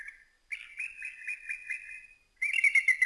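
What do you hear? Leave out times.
Bald eagle calling.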